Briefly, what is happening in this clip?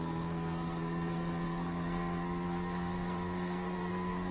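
1989 Kawasaki B1's two-stroke single-cylinder engine running under way.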